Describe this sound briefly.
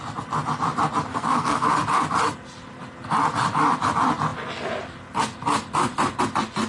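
Ink pen scratching across a chalk-painted canvas board in clusters of short, quick sketching strokes, with brief pauses between the clusters.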